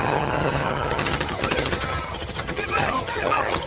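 Rapid automatic rifle fire in a film battle sound mix, in dense runs of shots from about a second in, over a low rumble at the start. Arching, rising-and-falling whistling sounds cut through near the end.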